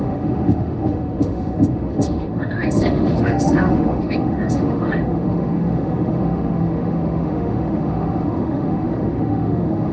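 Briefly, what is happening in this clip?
Steady road and engine noise inside a car cabin at highway speed, with a constant low hum.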